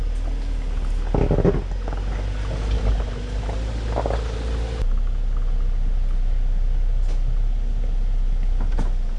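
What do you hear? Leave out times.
2020 Ford Ranger 4x4 pickup driving an off-road trail: a steady low rumble.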